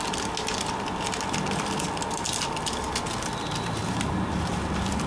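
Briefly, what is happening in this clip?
Dry palm leaflets rustling and crackling as they are bent and woven by hand.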